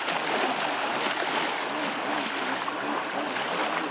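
Kawasaki X2 personal watercraft's two-stroke engine running at a distance, its pitch rising and falling in quick waves as the throttle comes on and off, over a steady hiss of water spray.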